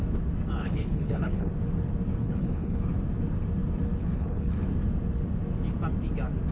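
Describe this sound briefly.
Diesel engine of a Scania heavy truck, heard from inside the cab while driving, a steady loud drone.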